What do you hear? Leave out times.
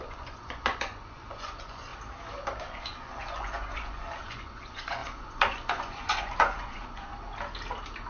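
A metal whisk and ladle clink and tap against a plastic container and a steel soup pot as a yogurt mixture is whisked, poured and stirred into hot soup.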